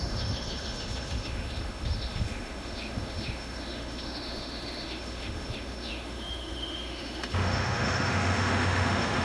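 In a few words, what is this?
traffic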